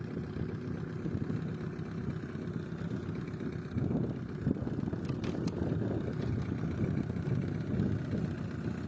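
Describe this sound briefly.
Mercury 15 hp two-stroke twin-cylinder outboard motor running steadily.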